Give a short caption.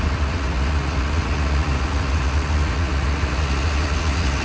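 GMC truck's engine running steadily, heard from inside the cab as the truck drives slowly, with a constant low drone and road noise.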